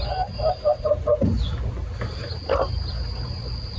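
Broody hen clucking softly: a quick run of short low clucks, then a few single clucks.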